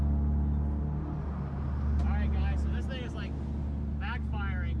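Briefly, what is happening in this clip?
A 2005 Dodge Ram 2500's 5.9-litre Cummins inline-six diesel heard from inside the cab.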